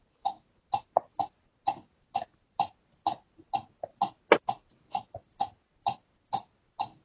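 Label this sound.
ticking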